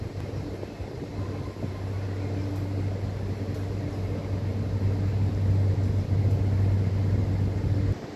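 ÖBB class 1144 electric locomotive standing still with a steady low electrical hum and a fainter tone above it. The hum cuts off suddenly about eight seconds in.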